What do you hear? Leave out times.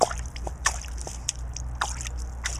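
Water trickling and dripping.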